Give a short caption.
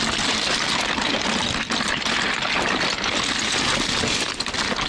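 Mountain bike being ridden along a trail.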